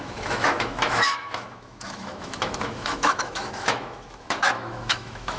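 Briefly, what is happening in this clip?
Bent aluminum channel-letter strip being handled and fitted together by hand: irregular clicks, knocks and scraping of the thin metal against itself and the metal worktable.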